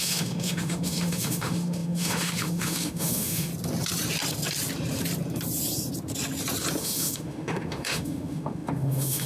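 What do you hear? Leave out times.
A sheet of paper being handled and folded in half on a tabletop: quiet rustling and crisp creasing, with scattered sharp crackles.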